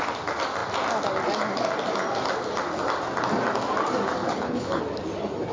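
Indistinct, overlapping chatter of many voices from players and spectators along a rugby sideline, with no single voice standing out, plus scattered small clicks.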